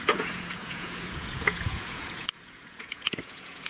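Light clinks and knocks of an aluminium mess tin being set on a small solid-fuel pocket stove, over a steady faint hiss. After a sudden drop in level, a quick run of sharp clicks from a long gas lighter's igniter as it lights the fuel tablet.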